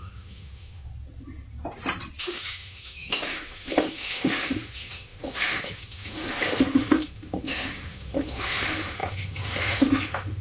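Chicken pickle being mixed with its oil: repeated wet, scraping stirring strokes against the vessel, starting about a second in and going on in uneven bursts.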